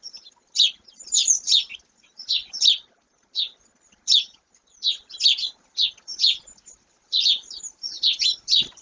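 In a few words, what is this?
songbird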